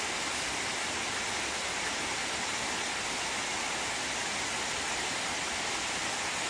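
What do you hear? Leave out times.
Steady rain falling on leafy trees and corrugated-metal roofs, an even hiss with no let-up.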